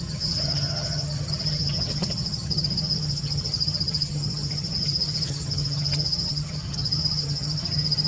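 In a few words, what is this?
insects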